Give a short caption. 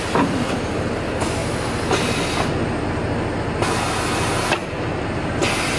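Industrial winding machine running steadily, its rollers turning as black mesh material winds onto a roll.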